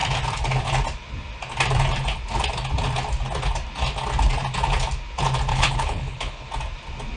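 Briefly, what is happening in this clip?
Computer keyboard typing.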